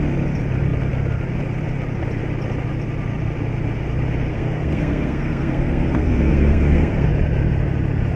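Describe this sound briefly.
Bus engine running while driving, heard from inside the vehicle.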